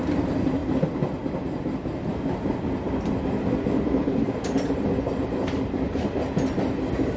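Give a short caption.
Local passenger train running at speed, heard at an open coach doorway: a steady, loud rumble of the wheels on the rails with a low hum and a few sharp clacks over the rail joints.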